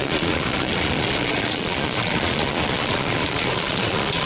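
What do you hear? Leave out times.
Model railway freight train running past: the wheels of kit-built pre-grouping goods wagons rattling along the track with a steady patter of small clicks over rail joints and pointwork.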